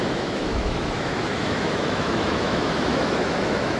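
Ocean surf breaking and washing up on a sandy beach: a steady, unbroken rush of waves.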